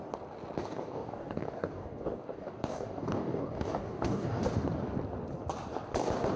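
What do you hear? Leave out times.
Fireworks and firecrackers going off in a dense, continuous run of cracks and bangs.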